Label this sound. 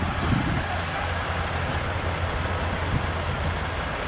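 car engine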